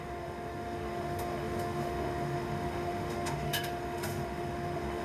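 Steady kitchen hum from a stainless stockpot of water boiling on a gas burner, with a low rumble and a constant droning tone. A few light metal clinks come around the middle.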